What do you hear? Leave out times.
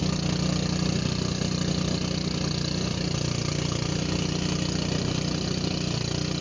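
Engine-driven rice threshing machine running steadily while rice stalks are fed into its drum, a continuous engine hum under a steady rushing noise.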